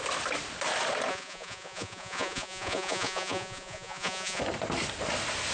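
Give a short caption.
Bamboo stalks being pulled down through the canopy and cut with a machete: several long swells of rustling, crackling leaves and branches, broken by many sharp snaps, knocks and chops.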